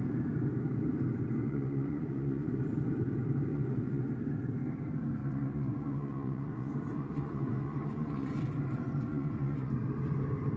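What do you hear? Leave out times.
A few soft clicks.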